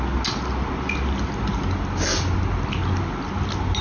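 Close-up eating sounds from a mouthful of instant udon noodles: soft wet mouth clicks and one short slurp about two seconds in.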